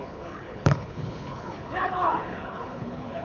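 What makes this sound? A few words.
football kick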